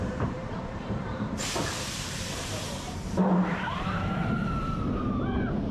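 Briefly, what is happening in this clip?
An Intamin launched steel coaster train pulling out of the station: two long hisses of air from the ride's pneumatics, over the clatter and rumble of the wheels on the track.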